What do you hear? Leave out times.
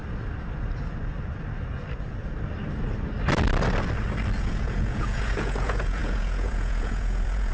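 Vehicle on the road.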